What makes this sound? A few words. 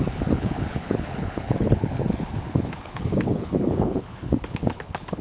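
outdoor noise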